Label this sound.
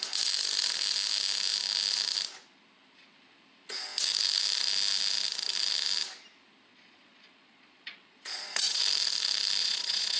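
MIG welder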